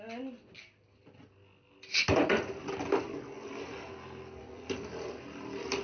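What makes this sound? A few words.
spinning top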